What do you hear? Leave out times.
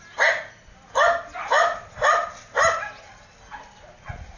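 A dog barking.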